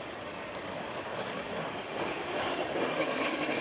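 Slow-moving freight train: loaded gondolas rolling on the rails with a steady rumble and wheel clatter, growing louder about halfway through as the SD40-2 diesel locomotive draws near.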